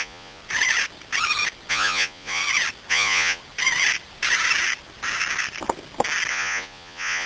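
Five-day-old hamster pups crying: a steady run of short, high-pitched squeaks, about two a second, each wavering in pitch.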